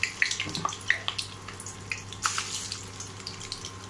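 Marinated fish steaks shallow-frying in hot oil in a steel pan: a steady sizzle with many irregular crackles and pops of spattering oil.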